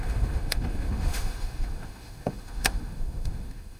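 Wind rumbling on the microphone out on open water, with a few scattered sharp clicks and knocks.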